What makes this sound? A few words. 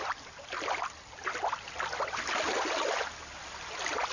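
water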